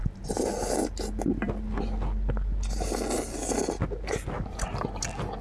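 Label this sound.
slurping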